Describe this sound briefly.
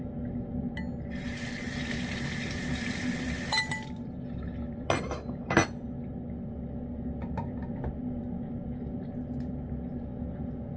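Table knife clinking and scraping against a metal cat food can and the cat's dish.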